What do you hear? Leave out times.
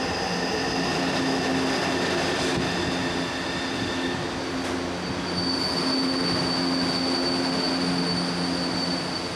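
São Paulo Metro Line 3 electric train pulling in and slowing.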